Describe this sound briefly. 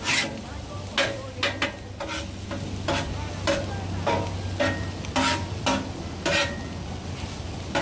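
Metal spatulas scraping and clacking on the steel top of a Blackstone 22-inch griddle in a quick, uneven series of about twenty sharp strokes, over the steady sizzle of scrambled eggs and chicken sausage links frying.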